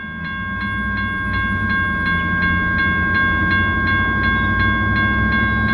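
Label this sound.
crossing bell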